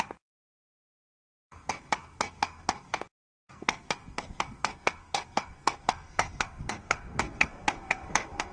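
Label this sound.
pogo stick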